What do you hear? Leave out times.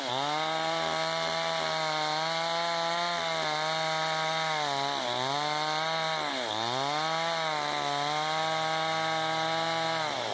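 A two-stroke chainsaw runs at full throttle, ripping lengthwise through a log of very hard wood.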